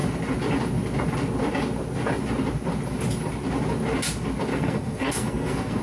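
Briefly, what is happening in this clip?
Electrolux 9 kg tumble dryer running on its denim programme: a steady hum from the turning drum, a continuous patter of small knocks from the tumbling load, and a few sharper clicks.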